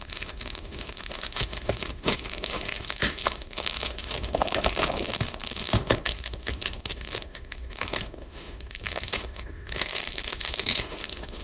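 Clear polypropylene wrapping film being picked at and peeled off a small cardboard toy box, crinkling and crackling irregularly, with a couple of sharper snaps.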